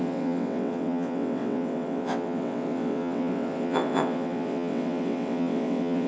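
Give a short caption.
Steady mechanical hum with several sharp metallic clinks.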